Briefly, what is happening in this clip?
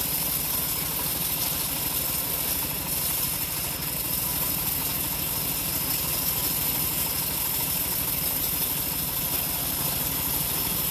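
Homemade sawmill bandsaw running steadily, its engine-driven blade ripping a log lengthwise.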